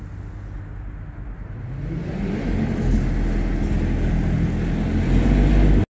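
A vehicle engine running, a low steady hum that grows louder over a few seconds and stops abruptly at a cut near the end.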